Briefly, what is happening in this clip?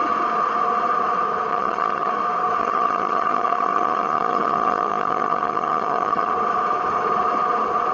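Waste-oil burner firing steadily.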